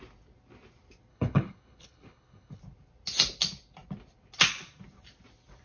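Chewing a mouthful of fried chicken sandwich, with a few sharp clunks and clicks as an aluminium soda can is handled and set down on a wooden food tray. The loudest clatter comes about three seconds in, and another about four and a half seconds in.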